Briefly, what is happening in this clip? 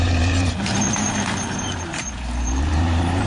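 CAT D6R XL bulldozer's diesel engine working, its pitch rising and falling in waves as it works the ground.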